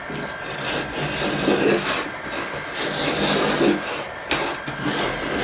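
Small razor plane shaving the edge of a balsa tailplane, in a series of short rasping strokes about one a second, as the tailplane's edge is profiled.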